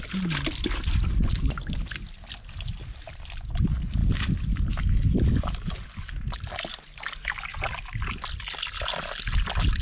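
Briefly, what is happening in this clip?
Water trickling and splashing as hands wash things in a bucket and a small steel bowl of water, with a few low rumbles through it.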